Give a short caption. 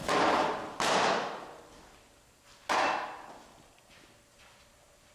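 Pitched softballs striking their target.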